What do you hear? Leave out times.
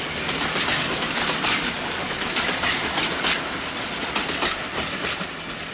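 Narrow-gauge Planet diesel locomotive and train.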